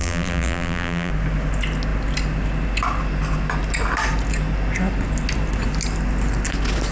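A person chewing a spoonful of fermented glutinous rice close to the microphone: soft, wet mouth sounds with scattered small clicks, over a steady low hum.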